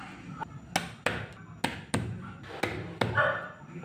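Kitchen knife knocking against a bamboo cutting board as garlic cloves are cut: about seven sharp knocks at uneven intervals, starting about a second in.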